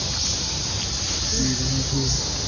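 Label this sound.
insects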